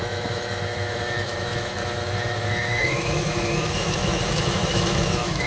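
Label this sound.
stand mixer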